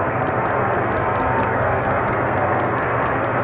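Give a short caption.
Steady background hiss and room noise picked up by a phone's microphone.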